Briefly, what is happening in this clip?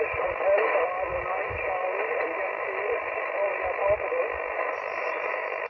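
An amateur radio transceiver's speaker playing a faint voice buried in static, thin and narrow-sounding, a station answering the call that is too weak to copy in full.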